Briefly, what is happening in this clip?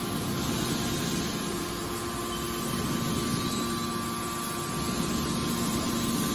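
Hydraulic scrap metal baler's power unit running steadily, a machine hum with a steady tone through it, while its rams open the chamber door and push out a compressed bale.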